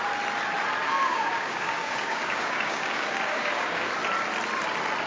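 Audience applauding steadily and loudly.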